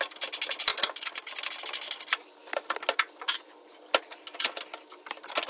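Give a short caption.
Rapid metallic clicking and rattling from hand-tool work at a car door's hinge.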